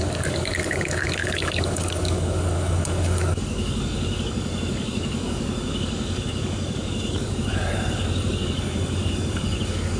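Liquid poured in a thin stream from a spout into a wooden kuksa cup, trickling and dripping for about four seconds. After that comes a steady, pulsing high trill.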